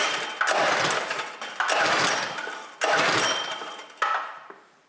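Recoil pull-starter of a Predator 212 single-cylinder engine yanked about four times in a row, a rasping whirr each time about a second apart, the last pull weaker. The engine is being cranked over without firing for a compression test, with a gauge in the spark plug hole.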